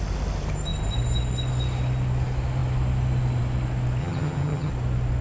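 Steady low rumble of a rain-swollen creek's current rushing past.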